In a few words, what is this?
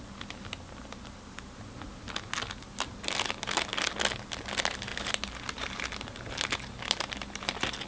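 plastic bag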